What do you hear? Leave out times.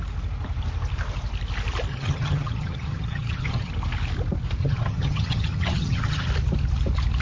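A small boat under way: a steady low rhythmic throb, with brief splashes of water scattered through it.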